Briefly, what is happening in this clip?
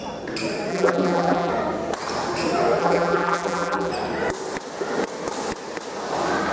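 Doubles badminton rally: sharp clicks of rackets striking the shuttlecock, with players' footwork, echoing in a large gym hall over a steady chatter of voices.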